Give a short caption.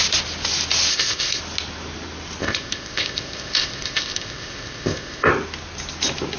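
A cloth rubbing over the plastic housing of an HP 19A (CF219A) imaging drum unit, with scattered small plastic clicks as it is handled.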